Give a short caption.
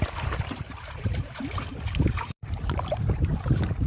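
Wind rumbling and gusting on the microphone over water lapping against a rocky shore, with scattered small knocks and splashes.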